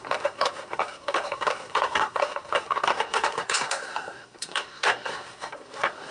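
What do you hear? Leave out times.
Screwdriver and screws clicking, scraping and rattling against the plastic and metal of a Hoover Junior upright vacuum's base as it is put back together by hand.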